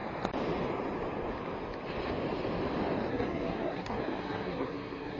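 Gulf surf washing steadily onto the beach, with wind noise on the microphone.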